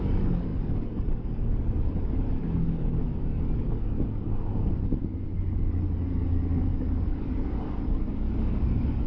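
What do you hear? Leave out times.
Suzuki V-Strom DL650 XT's V-twin engine running as the motorcycle is ridden, its pitch rising and falling several times with the throttle.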